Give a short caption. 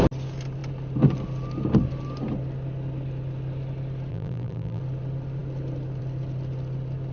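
Car driving on a wet, slushy highway in heavy snow, heard from inside the car: a loud, even rush of tyre spray and road noise.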